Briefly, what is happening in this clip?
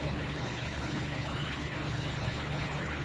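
CNC turning lathe running, with a steady machine hum.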